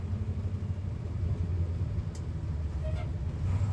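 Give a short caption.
Cat 3208 turbodiesel V8 of a 1987 Ford C8000 fire engine running under way, heard from inside the cab as a steady low drone.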